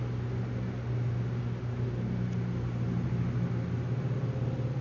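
A steady low hum with an even hiss over it, and a faint tick about two and a half seconds in.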